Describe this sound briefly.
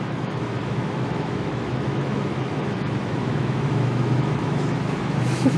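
Steady, even hiss of background noise.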